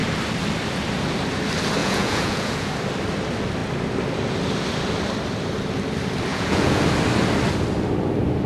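Waves washing ashore and wind buffeting the microphone, swelling every couple of seconds, over a faint steady low hum. About three-quarters of the way through the sound steps up abruptly and the hum shifts to a different pitch.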